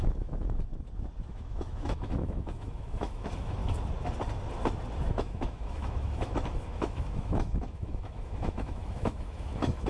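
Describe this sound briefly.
Narrow-gauge passenger carriage running along the track: a steady heavy rumble from the wheels, with irregular clicks and clatter as they pass over the rail joints.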